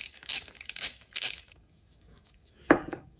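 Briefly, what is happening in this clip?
A small carburetor being handled on a workbench: a run of about six short, rasping scrapes and rustles.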